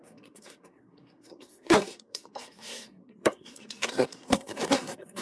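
Handling noise: a string of sharp knocks and bumps, the loudest about two seconds in and more of them, closer together, near the end, with faint scuffing and rustling between them.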